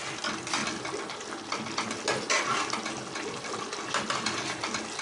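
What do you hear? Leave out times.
A metal spatula scraping and clinking against a kadai as fish pieces are turned in thick gravy, in a run of irregular short clicks and scrapes. Under them the gravy simmers faintly on a low flame.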